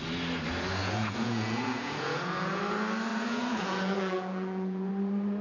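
Rally car's engine revving hard as it powers through a corner and past, its pitch climbing, then dropping once at a gear change about four seconds in and holding a steady note as the car pulls away.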